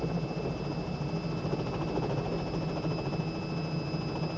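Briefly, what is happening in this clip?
Robinson R66 helicopter's Rolls-Royce RR300 turboshaft and main rotor running as it hover-taxis, heard from inside the cockpit. A steady turbine whine rides over the rotor's drone.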